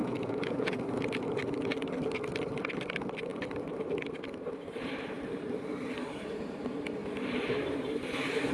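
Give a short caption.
Motorcycle engine running steadily at road speed, with wind and heavy rain noise over the handlebar-mounted microphone.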